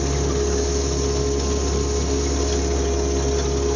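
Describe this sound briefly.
Jacobsen HR-5111 rotary mower's diesel engine running steadily while the mower is driven, with a constant low hum and steady tones over it.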